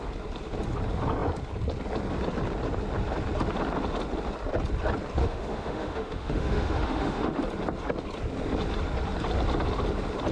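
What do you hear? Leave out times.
Enduro mountain bike descending a loose, dusty trail: tyres crunching over dirt and stones and the bike rattling over bumps, with wind buffeting the GoPro Hero 9's microphone in gusts of low rumble.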